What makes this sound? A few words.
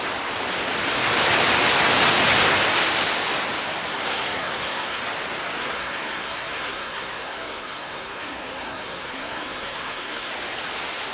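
ocean waves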